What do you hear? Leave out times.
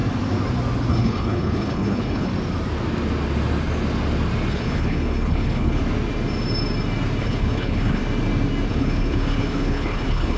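Double-decker buses running along a town street with general road traffic, a steady low engine hum.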